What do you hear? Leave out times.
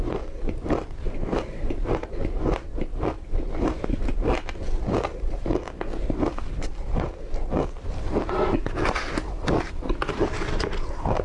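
Mouthfuls of shaved ice dusted with matcha powder being bitten and chewed, a continuous run of crisp crunching crackles.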